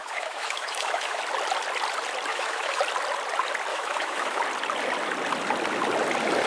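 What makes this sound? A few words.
water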